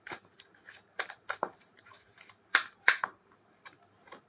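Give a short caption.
Tarot cards being shuffled and handled: a quick, irregular run of papery snaps and flicks.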